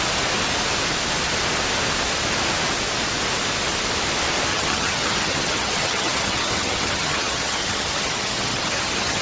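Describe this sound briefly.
Turbomeca Astazou 3N2 gas turbine running loud at close to full speed, a rushing roar with a high compressor whine.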